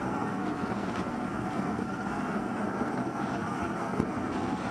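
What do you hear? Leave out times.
Steady rushing wind and road noise picked up by a Cycliq Fly 12 camera mounted on a bicycle riding along a road, unchanging throughout.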